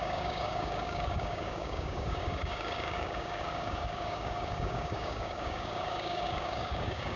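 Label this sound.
engine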